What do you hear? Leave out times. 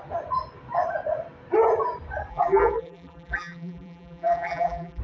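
Dogs barking on and off, a few loud barks among many fainter ones, over a faint steady hum.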